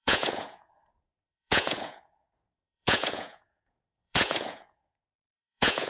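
Five suppressed rifle shots from an AR-style carbine, fired singly about a second and a half apart, each with a short tail. The rifle is running overgassed with the suppressor on its standard bolt carrier group.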